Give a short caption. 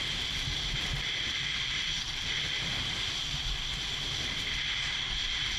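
Skis hissing and scraping over snow on a downhill run, with wind rumbling on the camera microphone.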